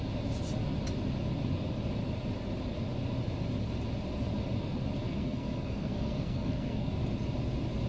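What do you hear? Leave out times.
Steady low rumble of a Mercedes-Benz W210 E320 driving slowly in city traffic, heard from inside the cabin.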